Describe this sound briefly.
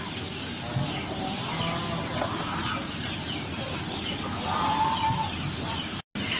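Chickens clucking and other birds calling now and then over a steady outdoor background.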